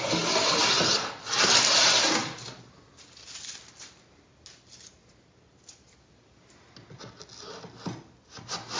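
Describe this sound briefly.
Record 044 plough plane cutting a quarter-inch groove in a board: rasping strokes of the iron shaving the wood.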